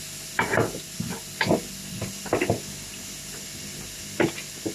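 Scattered clinks and knocks of utensils against dishes, about six sharp ones at uneven moments over a low steady background.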